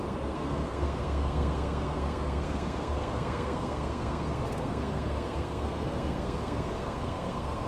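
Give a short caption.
Prague tram running along its line, heard from on board.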